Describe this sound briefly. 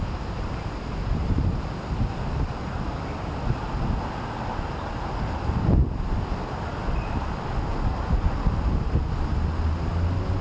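Wind buffeting the camera microphone in irregular gusts, a low rumble over a steady background hiss.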